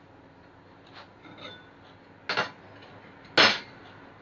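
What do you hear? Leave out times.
A kitchen knife and a plate knocking against a wooden chopping board and worktop.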